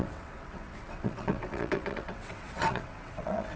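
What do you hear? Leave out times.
Rear disc brake pad being pried and wiggled out of its caliper bracket with a screwdriver: metal scraping, with a few sharp metallic clicks and knocks against the caliper and pad springs. The pad is stuck against a worn lip.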